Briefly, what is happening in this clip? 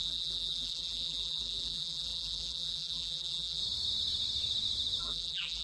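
A steady, high-pitched insect drone with a bird calling over it.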